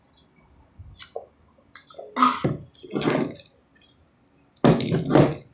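A child's wet mouth sounds, sucking and slurping, in a few short bursts, the two loudest about four and a half seconds in.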